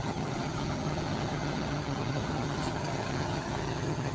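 Heavy truck engine running steadily with a low hum, the engine sound of a cement mixer truck. The hum grows a little stronger near the end.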